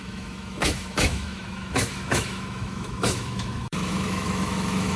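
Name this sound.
roofing work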